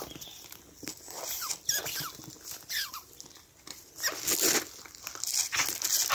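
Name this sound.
dog toy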